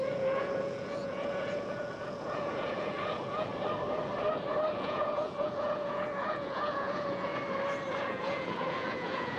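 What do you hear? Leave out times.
Unlimited hydroplane's turbine engine whining steadily at racing speed over a rush of noise.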